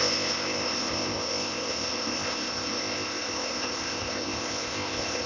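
Smeg electric burr coffee grinder grinding espresso beans fine into a portafilter on its double-shot setting: the motor starts with a steady whir just after the start and runs on evenly.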